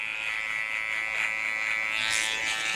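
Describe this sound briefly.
Electric hair trimmer running with a steady buzz as it is worked across the back of the neck, clearing the small hairs along the neckline.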